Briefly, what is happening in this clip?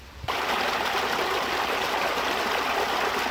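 Brook water trickling faintly.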